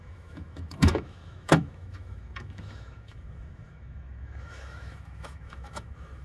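Two loud clunks, about half a second in and again under a second later, as the Jeep Wrangler's rear tailgate is unlatched and swung open, with a few faint clicks later over a low steady rumble.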